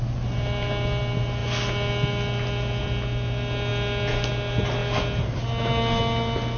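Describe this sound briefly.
A steady low hum runs throughout.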